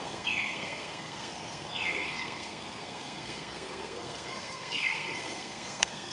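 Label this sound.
bird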